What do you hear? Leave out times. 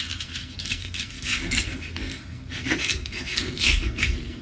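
Kitchen knife scraping and cutting through a fish on a cutting board, a run of quick rasping strokes in two stretches.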